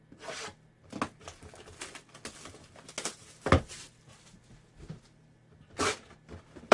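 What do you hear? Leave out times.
A cardboard box of foil-wrapped football card packs being opened and unloaded.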